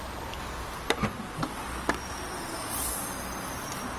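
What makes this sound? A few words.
car door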